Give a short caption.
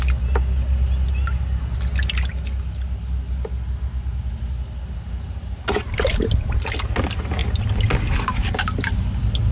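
Water sloshing, splashing and dripping in a plastic bucket as a clogged bilge pump is handled underwater and debris is picked out of it.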